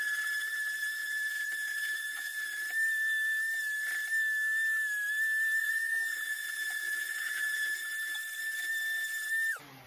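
Electric random orbital sander running with a steady high whine as it sands a wooden axe handle to 220 grit. It shuts off about nine and a half seconds in, and the whine drops away.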